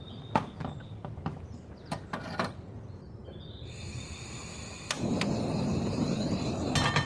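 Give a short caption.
Scattered sharp knocks and clicks of things being handled, likely camp breakfast gear being set out.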